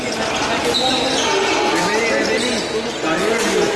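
A few sharp badminton racket strikes on a shuttlecock, about one, two and three and a half seconds in, over people talking.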